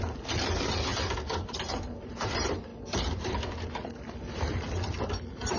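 Irregular clicks and clatter of cutlery and dishes being handled in an open dishwasher, with a louder knock about five and a half seconds in.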